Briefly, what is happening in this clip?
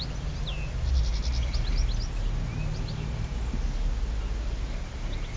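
Outdoor ambience: small birds chirping over and over above a low steady rumble.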